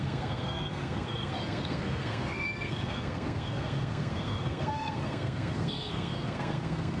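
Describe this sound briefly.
Busy street traffic with steady engine and road noise, and motorbike and car horns tooting over and over throughout.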